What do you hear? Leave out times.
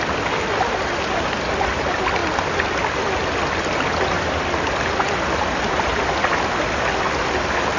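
Recorded water sounds: a steady, even rush of running water, like a flowing stream.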